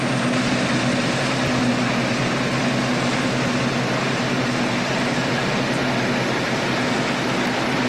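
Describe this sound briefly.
Deutz-Fahr M35.70 combine harvester running steadily while it cuts standing grain: a constant engine and threshing-machinery din with a steady low hum.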